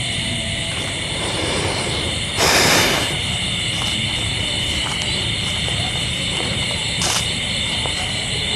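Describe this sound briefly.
Steady nighttime chorus of crickets and other insects, a continuous high chirring in several pitch bands.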